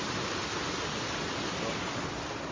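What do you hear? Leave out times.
Floodwater from heavy rain rushing down a narrow lane.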